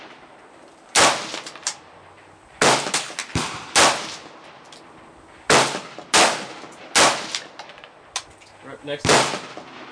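Semi-automatic AR-15 rifle fired one shot at a time: about nine sharp, loud reports at an uneven pace, roughly one every second or two, each trailing off in a short echo. Fainter shots from another shooter on the range come in between.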